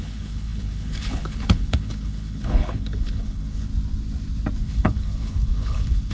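Wood fire burning in a clay brazier, with irregular sharp crackles and pops over a steady low hum.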